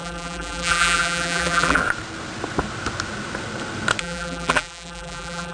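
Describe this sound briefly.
Scattered sharp clicks and taps, about ten of them at uneven intervals: a juvenile wild turkey's beak pecking at suet held in a wire suet cage.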